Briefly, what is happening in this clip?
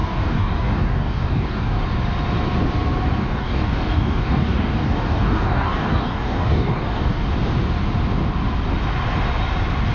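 An electric motorcycle being ridden, with heavy wind rush on the microphone and the electric drive's steady two-tone whine, drifting slightly in pitch. It is held to light throttle because the motor or controller cuts out under hard throttle.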